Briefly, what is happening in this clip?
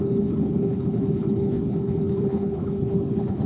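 Boeing 737 jet engines running steadily, heard from inside the cabin as a loud, even drone with one held tone above it.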